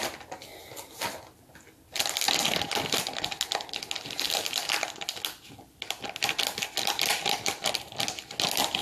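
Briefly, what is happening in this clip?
Plastic cheese packaging crinkling and crackling as it is opened and handled, in two long stretches with a short break between, preceded by a couple of sharp clicks.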